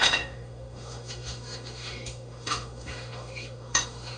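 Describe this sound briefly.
Knife and fork clinking and scraping on a china plate while cutting roasted cabbage and corned beef, a few sharp clinks.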